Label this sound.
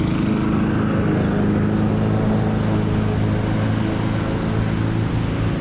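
engine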